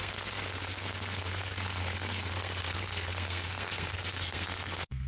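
Steady rain falling, an even hiss with scattered drop ticks over a low steady hum, cutting off suddenly near the end.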